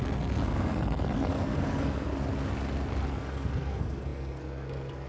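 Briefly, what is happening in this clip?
Helicopter taking off and climbing away.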